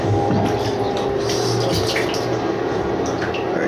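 Water trickling and splashing into the bowl of a small homemade model toilet during a flush, over a steady low hum.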